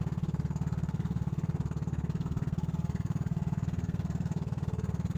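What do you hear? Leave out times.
A boat's engine running steadily under way, with a fast, even beat.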